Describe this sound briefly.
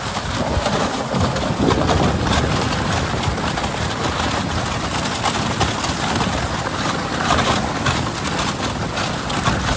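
A dog sled running along a snowy trail: runners scraping and hissing over the snow.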